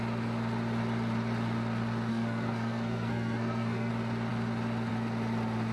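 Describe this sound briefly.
Fiat 500 Special tractor's diesel engine running steadily under way, heard from the driver's seat close to the vertical exhaust stack.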